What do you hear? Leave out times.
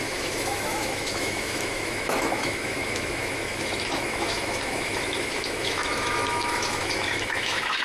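Butter and oil sizzling and crackling in a small stainless saucepan as they heat for the dried-mint topping.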